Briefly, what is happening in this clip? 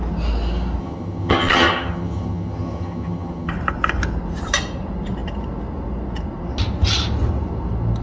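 Handling sounds of a plastic drill bit case and its bits.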